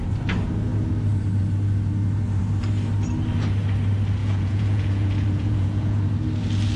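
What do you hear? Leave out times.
Caterpillar excavator's diesel engine running steadily with a deep hum, heard from inside the cab, with faint whines from the hydraulics as the boom and bucket move.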